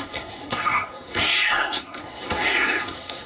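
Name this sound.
cat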